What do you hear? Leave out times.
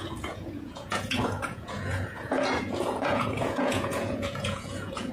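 People eating rice and curry by hand: faint wet chewing and lip smacks, with irregular short clicks and soft scrapes of fingers working food on plates.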